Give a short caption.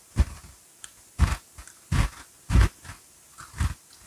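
Crunchy biscuit sticks being bitten and chewed close to the microphone.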